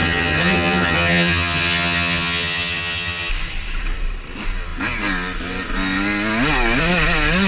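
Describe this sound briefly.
Honda CR125 two-stroke motocross engine revving hard and rising and falling in pitch again and again as the bike is ridden and shifted.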